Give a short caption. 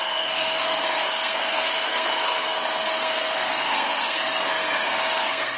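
Handheld vacuum cleaner with a crevice nozzle running steadily, a high motor whine over a rush of air, as it picks up bits of leaves and flowers from carpet and upholstery.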